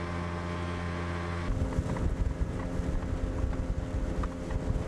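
Boat's outboard motor running steadily under way, a constant engine drone. Just under two seconds in the sound changes abruptly to a lower, uneven rumble with wind buffeting the microphone, the motor's steady tone still underneath.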